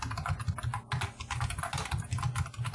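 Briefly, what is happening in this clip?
Typing on a computer keyboard.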